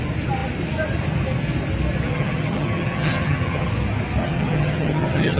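Steady low rumble of city outdoor ambience, with faint distant voices chatting and a single short click about three seconds in.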